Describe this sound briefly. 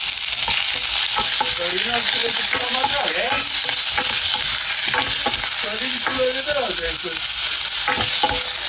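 Prawns sizzling steadily in hot oil in a small stainless steel frying pan, par-frying until half cooked. A spoon stirs and scrapes against the pan now and then.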